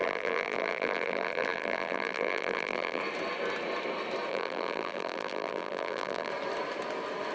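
O-scale model train, a Lionel Legacy PRR B6sb steam switcher pulling an MTH work train, rolling by on three-rail track: a steady running rumble of the cars' wheels that eases off slightly as the train moves on.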